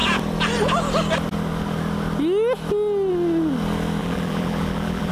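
A sport motorcycle engine runs at a steady cruise, with a man laughing over it. About two and a half seconds in comes a long pitched vocal sound that slides up and then slowly falls.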